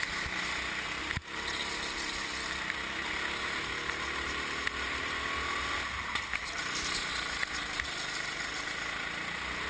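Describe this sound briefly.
Go-kart engine running under load, heard from a camera mounted on the kart, its pitch rising and falling as the driver accelerates out of corners and eases off into them. The sound cuts out for an instant a few times.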